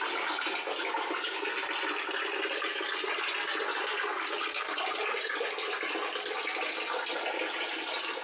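Water flowing steadily over rock inside a cave, a continuous running and trickling.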